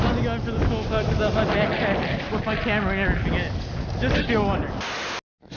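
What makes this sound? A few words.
snowboard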